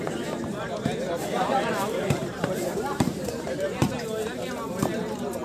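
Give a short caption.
Overlapping voices of players and onlookers calling out during a volleyball rally, with a few sharp slaps of hands striking the ball.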